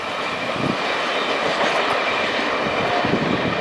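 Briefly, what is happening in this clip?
Express train's blue passenger coaches running past on the rails with a steady rattle and clatter.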